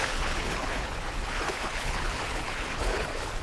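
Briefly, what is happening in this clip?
Small waves washing and splashing against jetty rocks, with wind buffeting the microphone in a steady low rumble.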